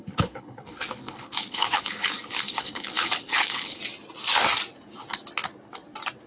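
Trading cards and their pack wrapper being handled: a dense run of crinkling, rustling clicks lasting about four seconds, then a few lighter clicks near the end.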